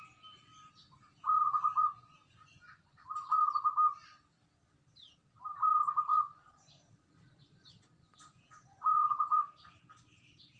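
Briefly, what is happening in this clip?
Caged zebra dove (perkutut) cooing.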